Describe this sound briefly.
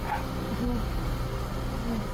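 A steady low mechanical hum.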